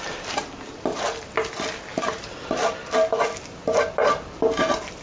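A utensil scraping and knocking in a frying pan as scrambled eggs with boletus mushrooms are stirred and turned out, over a faint steady sizzle. The clicks are irregular, with the sharpest knocks about four seconds in and at the very end.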